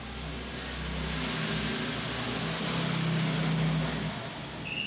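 A passing motor vehicle: a low engine rumble that swells to its loudest about three and a half seconds in and then fades. Near the end there are a few short, high-pitched chirps.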